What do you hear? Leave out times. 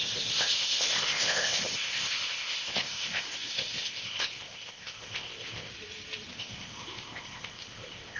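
Potato wedges sizzling as they fry in hot oil in a metal kadai (wok), with a metal spatula scraping and tapping the pan as they are stirred.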